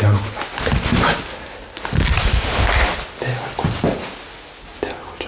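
A low human voice making short wordless grunting sounds and heavy breaths, with a louder rustling bump of handling noise about two and a half seconds in.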